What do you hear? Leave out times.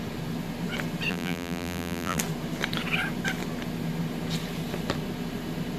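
Orange tabby kitten pawing at boiled peanut shells in a plastic tray: scattered light clicks of the shells, with a few faint, short high kitten squeaks, over a steady low hum.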